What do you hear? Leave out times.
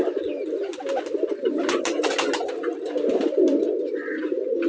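A flock of domestic pigeons cooing continuously, many birds at once, with occasional sharp clicks among them.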